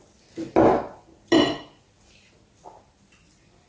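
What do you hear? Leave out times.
Close-miked eating sounds as wheat fufu and banga soup are eaten by hand: a scattering of short, separate clicks and smacks, four of them louder, with quiet gaps between.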